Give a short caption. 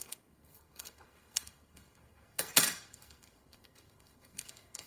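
Scissors snipping through a thin plastic bag, with soft plastic crinkling between the cuts.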